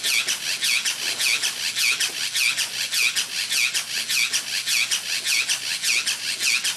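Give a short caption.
Battery-powered Moto Mister 48 oz sprayer running continuously, its small pump pulsing fast and evenly with a hiss of spray.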